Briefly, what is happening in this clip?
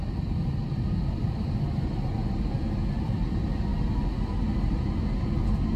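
Jet engines of an Airbus A321 heard from inside the cabin, a steady low rumble with whining tones, as the airliner taxis onto the runway.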